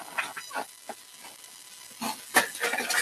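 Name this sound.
card handling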